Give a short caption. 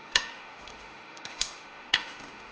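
Kitchen scissors snipping through cooked carrot and pork on a plate.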